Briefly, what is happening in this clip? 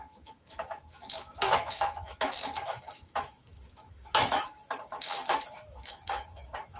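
Brass gas pipes and fittings being handled and fastened on a steel stove frame: irregular metal clicks, taps and scrapes in several short runs.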